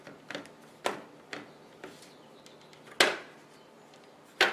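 A handful of sharp clicks and knocks as a small metal pie tin is handled on a wooden cutting board while a clay crust is pressed around its rim. The loudest knock comes about three seconds in, with another strong one near the end.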